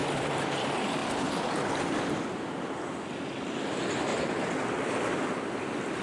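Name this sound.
ocean waves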